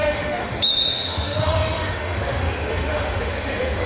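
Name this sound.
whistle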